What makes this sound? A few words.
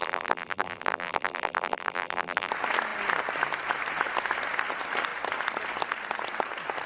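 applause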